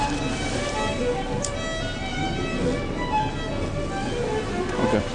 sitting down to the terrace of the tapas cafe, a violinist is playing irish folk tune near the place, I give a light to someone, having a brandy
Nerja, Málaga, Spain, December 2007